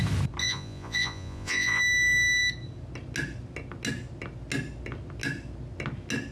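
SK-1011-SDQ access control keypad beeping: several short key-press beeps, then one steady beep about a second long as a valid code is accepted and the relay releases the fail-secure electric door strike. Then the strike's keeper is pushed open and springs back, giving about seven sharp metallic clicks, evenly spaced.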